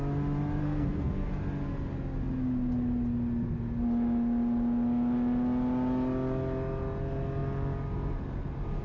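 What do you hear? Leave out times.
BMW E46 M3's 3.2-litre inline-six (S54) heard from inside the cabin at full track pace, its pitch rising hard through the gears.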